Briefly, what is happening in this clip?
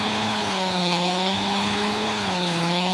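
Stihl chainsaw revving up to full throttle and cutting wood.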